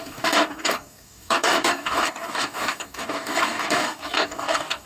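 Metal clicking and scraping of a nut and bolt being worked by hand at a tractor's rear wheel rim. There are a few sharp knocks about half a second and a second in, then a quick, uneven run of clicks and scrapes.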